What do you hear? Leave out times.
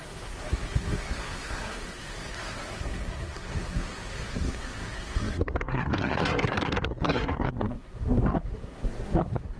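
Strong gusting wind blasting across a catamaran's deck and buffeting the microphone, over wind-driven chop in the harbour.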